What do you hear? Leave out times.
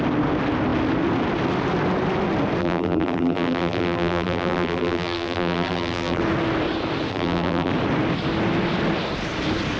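Suzuki Hayabusa inline-four engine pulling hard at speed under heavy wind rush.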